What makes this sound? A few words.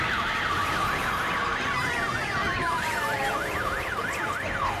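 siren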